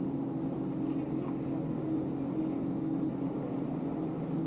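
Steady low hum of a motor, with a few constant tones over a faint even hiss.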